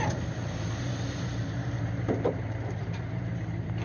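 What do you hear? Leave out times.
Tipper truck's engine running steadily at idle while its tipping body stands raised on the hydraulic ram.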